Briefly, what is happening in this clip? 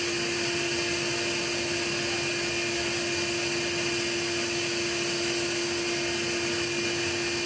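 Small high-speed rotary grinding tool running.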